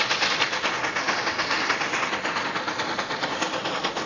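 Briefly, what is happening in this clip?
C2-class narrow-gauge steam locomotive hauling coal wagons, running toward and past the listener: a steady mix of steam exhaust, clanking running gear and wheels clattering over the rail joints.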